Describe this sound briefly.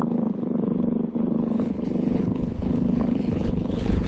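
A steady low mechanical drone made of several held tones, like a running engine.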